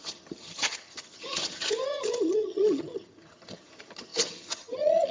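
Tape being pulled and ripped in short crackling tears, with a few sharp clicks, while a child's wordless voice hums in rising and falling pitch twice.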